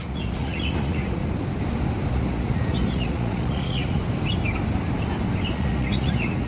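Birds chirping now and then over a steady low rumble of city traffic, fading in just after the start.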